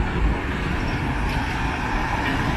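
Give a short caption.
City street traffic dominated by trams: a steady low rumble of trams and cars on the road.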